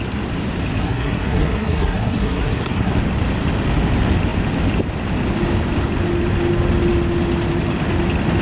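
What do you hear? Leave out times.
Freight cars of a mixed freight train rolling past close by: a steady rumble and clatter of steel wheels on the rails.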